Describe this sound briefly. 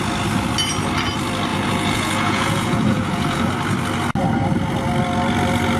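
Heavy diesel engines of dump trucks and a bulldozer running steadily.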